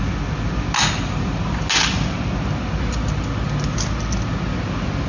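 Break-barrel air rifle being cocked: two sharp metallic clicks about a second apart. They are followed by faint small ticks and rattles as airgun pellets are picked from a tin.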